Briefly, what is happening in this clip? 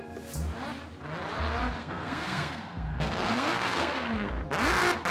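Aston Martin Vantage drift car sliding past with tyres screeching.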